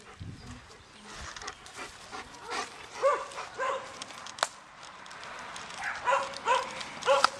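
German Shepherd dog giving short barks and yips in a series, coming closer together in the second half. A single sharp click about halfway through.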